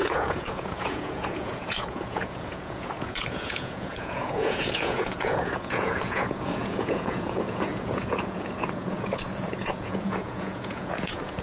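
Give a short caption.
Close-miked biting and chewing of freshly fried, sauce-smothered pork cutlet (tonkatsu), with crunchy bites and small clicks throughout.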